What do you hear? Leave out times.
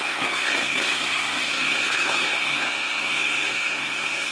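A 12 V water pump driven by a 775 DC motor runs with a steady high whine while its outlet stream gushes and splashes from the hose.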